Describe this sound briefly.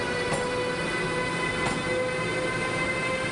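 Siemens Vectron electric locomotive pulling away, its traction drive whining in a stack of tones that slowly rise in pitch as it gathers speed.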